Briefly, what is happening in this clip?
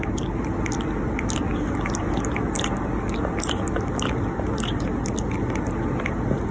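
A sleeping Boston terrier–Jack Russell terrier mix puppy making suckling sounds with its mouth.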